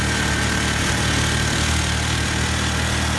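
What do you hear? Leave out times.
Engine of the vehicle being ridden in, running at a steady pace with a constant low drone and road noise, heard from on board while it travels down the highway.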